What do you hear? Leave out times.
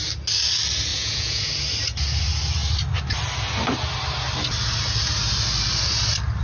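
Water from a garden hose splashing over plastic bumper trim pieces as they are rinsed.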